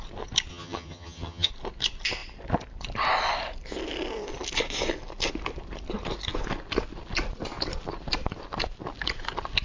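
Cooked snails being sucked from their shells and chewed: a run of sharp wet clicks and smacks, with a longer hissing slurp about three and a half seconds in.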